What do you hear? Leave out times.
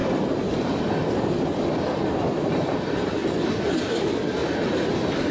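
Freight cars of a passing train rolling by on the rails: a steady rumble of wheels on track.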